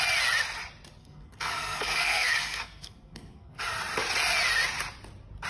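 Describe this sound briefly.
Runsun RT528 cordless rebar tying tool tying one wire tie after another.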